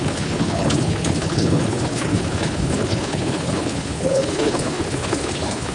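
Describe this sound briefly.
Thunderstorm rain falling steadily, with a continuous low rumble and many small drop ticks.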